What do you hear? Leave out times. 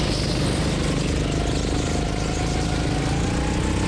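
Go-kart engine at racing speed, its pitch climbing on the straights and dropping sharply several times as the kart slows for corners.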